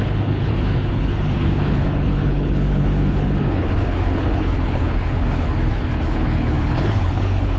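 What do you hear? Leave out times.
Motorcycle engine running steadily while riding, over a constant rush of wind and road noise. The engine note steps to a different pitch several times, as speed or gear changes.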